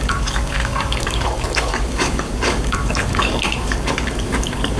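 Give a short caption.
Close-miked eating sounds: wet chewing and sipping of egg soup, with many small mouth clicks and occasional knocks of the spoon and chopsticks on the bowls.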